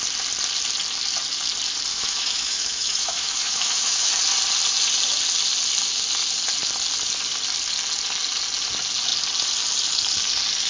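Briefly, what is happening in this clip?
Venison shanks sizzling steadily in hot fat in a cast iron Dutch oven as they brown over medium heat. A few light clicks come from the metal tongs turning the meat in the pot.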